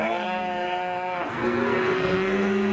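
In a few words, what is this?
calf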